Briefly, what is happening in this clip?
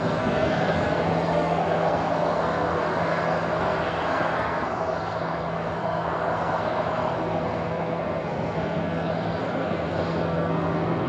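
Boeing 737-800's CFM56-7B turbofan engines running steadily as the jet taxis: a constant low hum under a broad jet rush that swells and eases slowly as the aircraft moves past.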